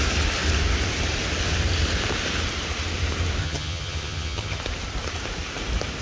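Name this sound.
rain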